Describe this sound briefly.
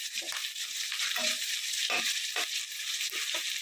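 Chicken feet deep-frying in hot oil in a kadai, a steady sizzle. A metal slotted spatula knocks and scrapes against the pan several times as the pieces are stirred.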